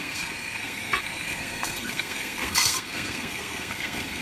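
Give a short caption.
A power tool working hardwood: a steady whine over rasping noise.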